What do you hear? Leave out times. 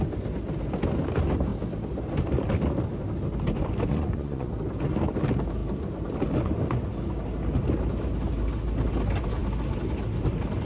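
Peco tunnel car wash equipment working over a car: water spray drumming on the body with a steady rushing rumble.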